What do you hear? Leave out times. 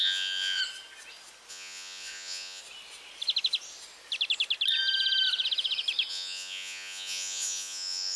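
Birds singing one after another.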